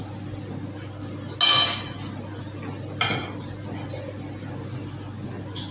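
A wire whisk strikes a large ceramic mixing bowl with a sharp clink that rings briefly, about one and a half seconds in, followed by a softer ringing clink a second and a half later and a light tap near the end, over a steady low hum.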